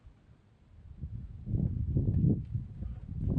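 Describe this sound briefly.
Wind buffeting the microphone.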